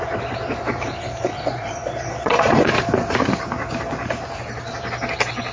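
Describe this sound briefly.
Horned rams crowding and shoving while feeding on grain: low scuffling.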